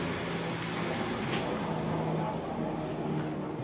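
Aeroplane passing overhead: a steady engine drone that starts to fade near the end.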